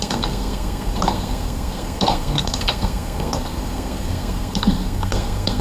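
Irregular, sparse clicks from a computer mouse and keyboard, about a dozen clicks spread over the few seconds, over a faint low hum.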